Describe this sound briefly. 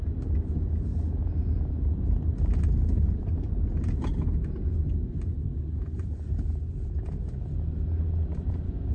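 A car driving, with a steady low rumble of engine and road noise and a few faint clicks and rattles over it.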